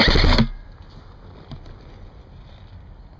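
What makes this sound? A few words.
airsoft gun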